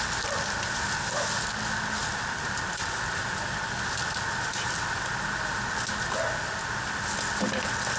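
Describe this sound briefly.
Scattered light clicks and rustles of scissors snipping ginger stalks and of the rhizomes and soil being handled.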